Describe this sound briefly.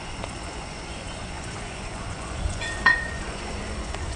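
Chicken-feet soup at a rolling boil in an aluminium pot, bubbling steadily. A few sharp knocks stand out over it.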